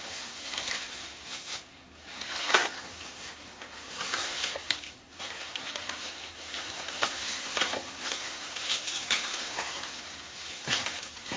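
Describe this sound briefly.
A plastic trash bag rustling and crinkling as it is handled, in uneven bursts, with a few sharp knocks.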